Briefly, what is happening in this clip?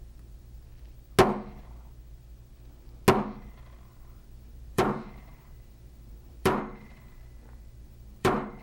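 A brass mallet striking a steel design stamp on a copper disc resting on a metal bench block.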